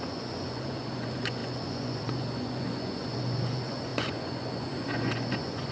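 Steady high-pitched drone of crickets and other field insects, over a faint low steady hum, with a few light clicks.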